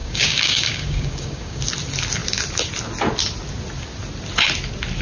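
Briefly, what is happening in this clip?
Plastic piping bag crinkling and crackling in short, irregular bursts as it is squeezed flat and crumpled in the hand.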